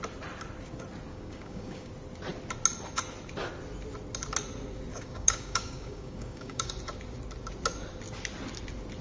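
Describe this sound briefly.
Scattered light metallic clicks and clinks of a hand wrench working the centre bolt of a jaw puller on the shaft of a Tesla Model S electric drive motor, coming singly and in small clusters, over a faint steady hum.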